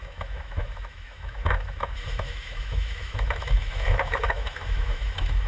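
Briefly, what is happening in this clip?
Javelin skiff sailing fast downwind: water rushing and spraying along the hull, with a steady low wind rumble on the boat-mounted camera's microphone.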